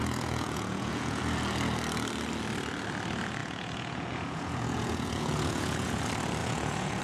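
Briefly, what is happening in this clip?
Mini Cup race cars' engines running at racing speed around a short oval, the sound swelling and fading in pitch and loudness as the cars go around and pass.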